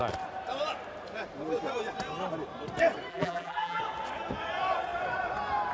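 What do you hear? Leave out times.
Indistinct voices echoing in a large indoor boxing arena.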